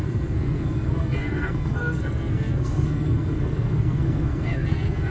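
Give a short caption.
Steady road and engine rumble heard from inside a moving car's cabin, with faint, short snatches of voice coming and going over it.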